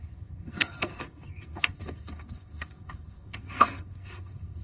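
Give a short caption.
Sporadic metallic clicks and knocks as the long AC compressor bolts and the compressor are worked into place by hand in a crowded engine bay.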